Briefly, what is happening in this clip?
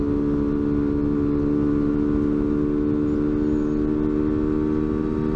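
Small motorcycle engine running steadily at highway cruising speed, with wind rumble on the helmet-mounted camera.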